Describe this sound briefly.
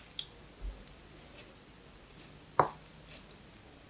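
A utility knife blade slicing through packed kinetic sand.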